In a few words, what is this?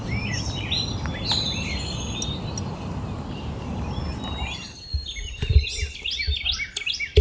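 birds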